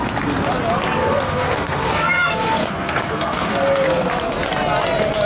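Footsteps of a group of soldiers carrying loaded rucksacks walking past close by, with a patter of scattered sharp clicks. Onlookers' voices call out and cheer briefly, about halfway through and again later.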